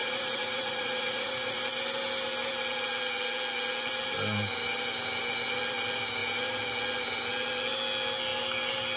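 Rotary tool running at a steady speed with a steady whine, spinning a small brass pin against 2000-grit sandpaper to polish it. The sanding adds brief hiss about two and four seconds in, and the tool switches off abruptly just before the end.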